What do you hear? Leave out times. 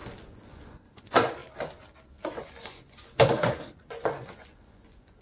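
Plastic bags and wrapping on clear plastic organizer trays crinkling and rustling as the parts are handled, in irregular short bursts.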